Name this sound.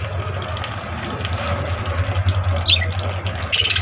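water, budgerigar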